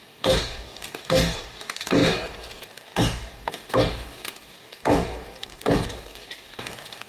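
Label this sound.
saw and hatchet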